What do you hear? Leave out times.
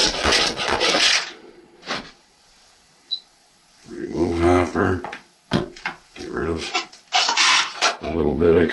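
Talking mixed with the rattle of shelled corn kernels being poured into the hopper of a grain moisture tester, and short clicks as the sample is handled.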